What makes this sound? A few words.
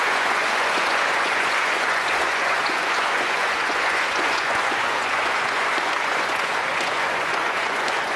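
audience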